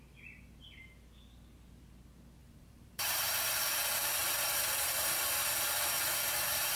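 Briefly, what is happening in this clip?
Birds chirping faintly.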